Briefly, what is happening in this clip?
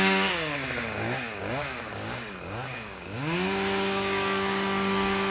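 Petrol engine of the Loncin G420 pressure washer running steadily at high speed under the pump's load.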